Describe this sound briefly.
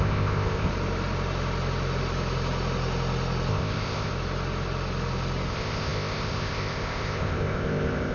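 Red wheeled excavator's diesel engine running steadily, heard from the operator's cab, while its boom and bucket dig a pit in soil. The engine note shifts a little a few times as the hydraulics take load.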